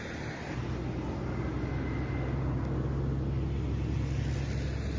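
Steady low drone of road traffic, a motor vehicle's engine running close by, growing stronger about a second in.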